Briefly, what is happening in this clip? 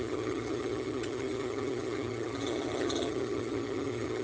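Sieg C3 mini lathe running steadily with a constant motor whine and hum, while a carbide turning tool scrapes into a spinning ferrocerium (ferro) rod.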